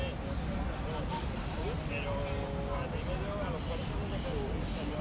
Centro Histórico, Málaga, Prowincja Malaga, Hiszpania - Malaga Birds
Even in the center of a bustling city, you can still hear a symphony of exotic birds. Recorded with Zoom H2n.